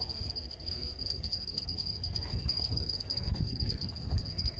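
Steady high-pitched insect trill, with low rumbling and knocks growing louder a few seconds in.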